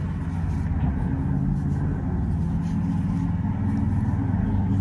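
A low, steady hum runs under faint soft ticks.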